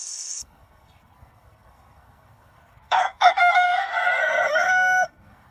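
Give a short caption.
Roosters crowing.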